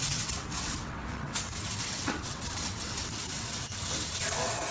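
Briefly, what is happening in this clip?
Maserati Quattroporte with a muffler delete and straight pipes, idling steadily: a low, even rumble under a broad hiss.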